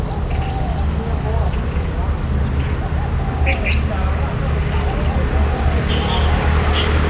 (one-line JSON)
{"title": "天福村, Hsiao Liouciou Island - Crowing and Birds singing", "date": "2014-11-02 08:22:00", "description": "Crowing sound, Birds singing\nZoom H6 +Rode NT4", "latitude": "22.33", "longitude": "120.36", "altitude": "37", "timezone": "Asia/Taipei"}